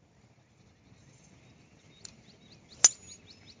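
A golf club striking a ball in a full swing: one sharp crack about three seconds in. Faint bird chirps are heard around it.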